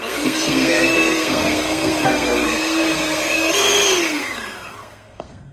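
Electric mixer running at speed, beating cream cheese frosting, then switched off about four seconds in, its pitch falling as the motor winds down.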